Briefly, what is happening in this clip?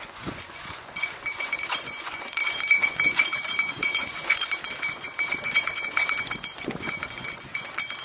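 Mountain bike rattling and clattering as it rides fast over a rough, dry dirt singletrack: a dense run of sharp knocks and clicks from the frame, chain and camera mount, with tyre crunch on sandy soil. A steady high-pitched tone runs under the clatter for most of it.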